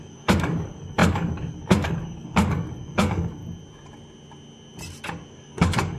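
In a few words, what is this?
hammer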